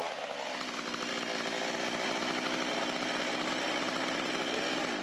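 Stanley chainsaw running steadily.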